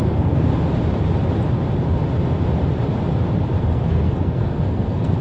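Steady low rumble of a car driving at motorway speed, tyre and engine noise heard inside the cabin.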